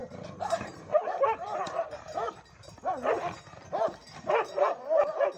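Two chained dogs barking and yelping at each other in a rapid string of short, high calls with brief pauses.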